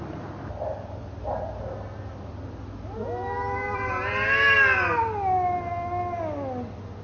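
Cat's fighting yowl: short faint cries, then one long drawn-out caterwaul from about two and a half seconds in that rises in pitch and then slides down, with another call starting at the very end.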